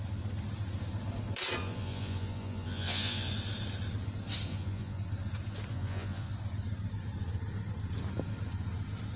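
Komatsu GD705A motor grader's diesel engine running steadily, with one sharp loud clack about one and a half seconds in and a short hiss about a second later.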